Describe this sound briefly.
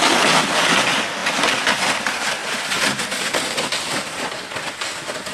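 A few light knocks.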